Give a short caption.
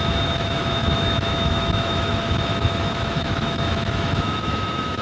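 UH-1Y Venom helicopter in flight, heard from inside its cabin by the open door: a steady low rotor and engine rumble under wind rush, with a steady high-pitched whine.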